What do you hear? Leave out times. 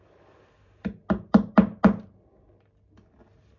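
Hammer tapping a nail into a wall to hang a picture. A quick run of about seven taps.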